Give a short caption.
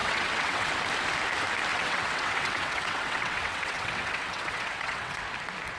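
Concert audience applauding.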